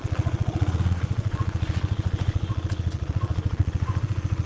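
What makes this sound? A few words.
motorcycle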